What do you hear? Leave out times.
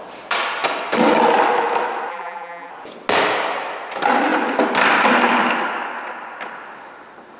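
A plastic bucket and ball knocking and clattering on a concrete floor, with the bucket tipping over, in two clusters of sharp knocks.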